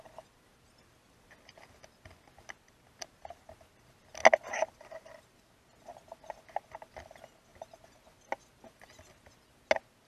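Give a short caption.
Paper templates and tape being handled around a glass wine bottle: intermittent crinkling and rustling, broken by several sharp clicks and taps.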